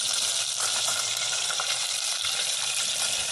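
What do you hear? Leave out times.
Fish frying in hot oil in an aluminium pot over a wood fire: a steady sizzle with scattered crackling pops.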